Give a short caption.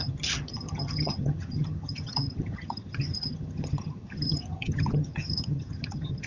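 Footsteps on the wooden planks of a pier deck, a steady walking pace of soft thuds with light clicks.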